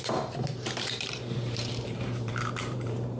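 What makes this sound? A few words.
bottle cap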